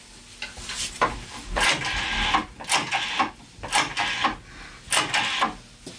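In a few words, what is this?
telephone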